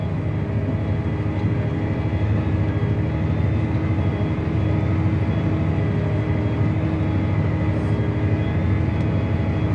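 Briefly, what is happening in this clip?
Farm tractor's diesel engine running steadily under load while pulling a seven-bottom Wilrich on-land plow through the soil, with a steady high whine over the engine drone.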